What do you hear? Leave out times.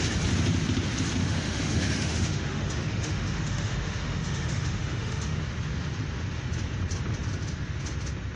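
Steady engine and road rumble of a moving double-decker bus, heard from inside, with a hiss of tyre and road noise.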